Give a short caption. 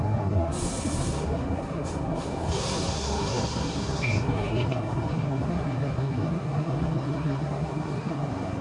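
Electric tram slowing down.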